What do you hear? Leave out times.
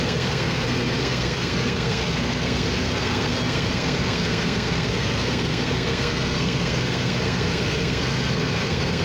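Cabin noise of a 2018 New Flyer XD40 diesel city bus under way.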